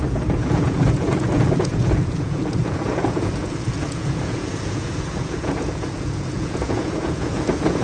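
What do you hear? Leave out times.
Heavy monsoon rain pouring steadily onto flooded pavement, its level swelling and easing, with low thunder rumbling at times.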